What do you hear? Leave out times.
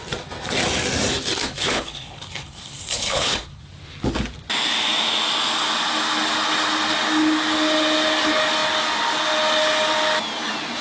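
Compact trim router running as it routes a leash-plug hole in a foam board through a plastic template, with a shop vacuum drawing dust through a hose on the router: a steady whir with a few held tones.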